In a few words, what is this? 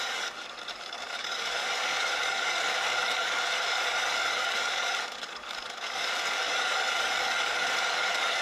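drill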